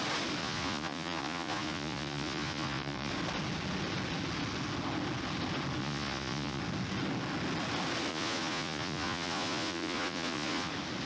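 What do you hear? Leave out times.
English Electric Lightning's twin Rolls-Royce Avon turbojets running on the ground while the aircraft stands still: a loud, steady jet rush.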